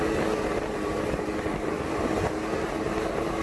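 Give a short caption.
Turbocharged three-cylinder engine of a 2018 Can-Am X3 Turbo R side-by-side running under load, heard from the cab.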